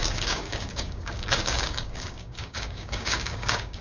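Plastic card-pack wrapper crinkling as hands peel it open, in a run of soft, irregular rustles and crackles.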